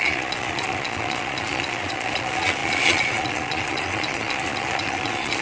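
Eggs in tomato masala simmering in a pan on a gas stove: a steady, soft, even sizzle.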